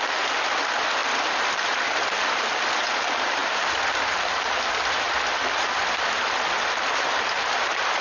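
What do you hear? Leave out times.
Steady rain falling, an even hiss with a single drop tick now and then.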